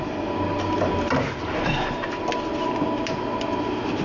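A few sharp clicks and small knocks of hands handling a plastic wiring harness and connector in a car's engine bay, over a steady background hum.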